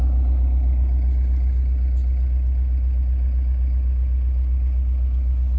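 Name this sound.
excavator engine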